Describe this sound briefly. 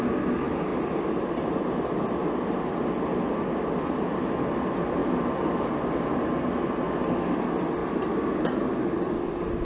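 Forge burner running with a steady rushing noise and a low hum.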